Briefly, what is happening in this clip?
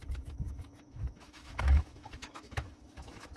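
Small clicks, taps and rustles from hands handling a circuit board and its wires while the reed switch's leads are fitted into the board's terminals.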